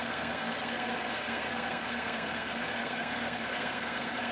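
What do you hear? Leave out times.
2017 Chevrolet Camaro SS's 6.2-litre V8 idling steadily, heard from beneath the car while it runs for the transmission fluid level check.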